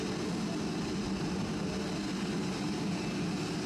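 Airbus A330neo's Rolls-Royce Trent 7000 turbofan engines running steadily at low power on the apron: a loud, even hum with a faint high whine over it.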